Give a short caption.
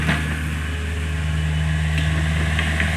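A Hitachi mini excavator's diesel engine running steadily as the machine digs.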